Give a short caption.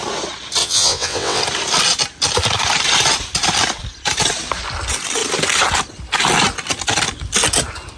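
Mortar and stone work.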